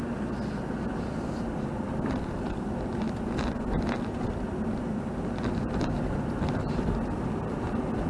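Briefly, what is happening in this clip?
Car driving slowly on a narrow road, heard from inside the cabin: a steady low hum of engine and tyres, with a few brief knocks or clicks.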